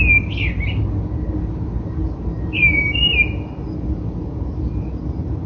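A bird chirping: two short warbling phrases, one at the start and one about two and a half seconds in, over a low steady rumble.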